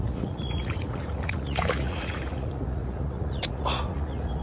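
Water splashing and sloshing against a kayak hull as a hooked catfish thrashes at the surface alongside, with two sharper splashes, one about two seconds in and one near four seconds, over a steady low rumble.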